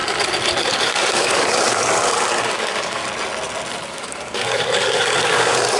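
Newqida G-scale battery-powered model steam locomotive running on its garden track, its electric motor and gears whirring steadily. It gets louder near the end as it passes close by.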